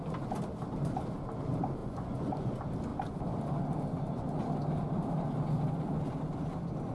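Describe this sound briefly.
Cabin drone of a Scania K360IB coach cruising on a highway: a steady low engine and road hum heard from the front of the bus.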